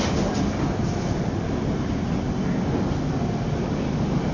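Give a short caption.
Interior running noise of a High Capacity Metro Train electric train in motion: a steady rumble of wheels on the rails heard from inside the carriage.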